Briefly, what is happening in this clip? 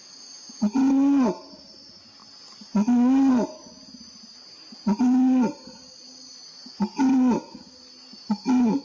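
Orangutan calling.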